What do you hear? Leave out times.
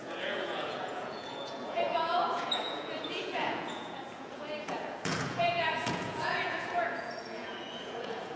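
Basketball game in an echoing gym: spectators' voices and shouts over a basketball bouncing on the hardwood floor.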